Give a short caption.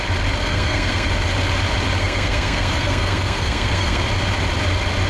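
Single-engine Piper Cherokee's piston engine and propeller running steadily in flight, a constant drone with a strong low hum and no change in power.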